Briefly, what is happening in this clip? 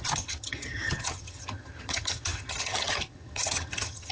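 Fingernails clicking and scratching on a sheet of paper stickers as the stickers are poked out through the backing and peeled off: faint, irregular clicks with soft paper rustling.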